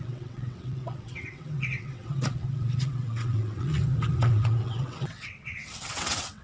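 Bird calls: low cooing with a couple of short chirps about a second in, a few light clicks, and a brief rustling scrape near the end.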